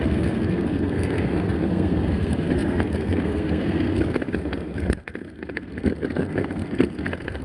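Mountain bike rolling along a gravel dirt road, heard through a handlebar-mounted camera: a steady rumble of tyres on loose stones with wind on the microphone, and many short knocks and rattles from the bike over the bumps, more of them in the second half.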